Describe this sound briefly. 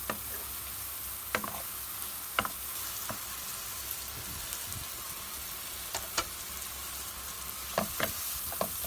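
Sliced mushrooms sizzling in butter and oil in a frying pan, with a steady hiss. A wooden spatula stirs and scrapes them against the pan in irregular clicking strokes, which pause briefly a couple of times.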